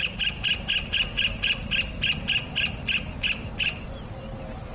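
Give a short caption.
A kingfisher calling its mate.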